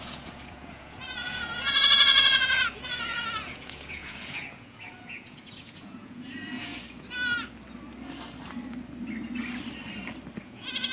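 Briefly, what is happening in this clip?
Animal bleating: several quavering calls.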